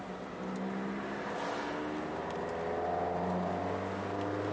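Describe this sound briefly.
Mazda Eunos Roadster (NA) four-cylinder engine with individual throttle bodies and a new Car's CP1 muffler, heard from inside the cabin under gentle acceleration.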